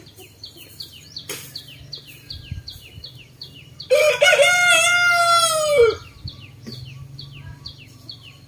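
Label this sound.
rooster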